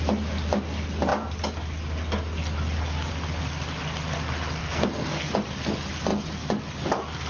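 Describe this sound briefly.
Food sizzling in a wok as it is stir-fried, with a metal ladle scraping and knocking against the wok, over a steady low hum.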